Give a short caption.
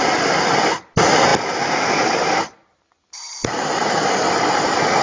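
MAPP gas blowtorch flame hissing steadily. The hiss cuts off abruptly and comes back several times.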